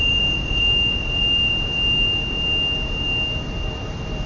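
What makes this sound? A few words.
chime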